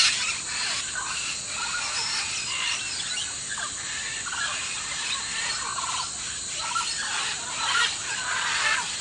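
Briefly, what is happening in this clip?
Many birds giving short calls over a steady hiss of forest ambience.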